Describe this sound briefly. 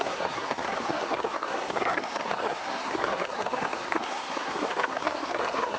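Steady rush of wind on the microphone, mixed with tyre and road noise, from riding a personal electric vehicle.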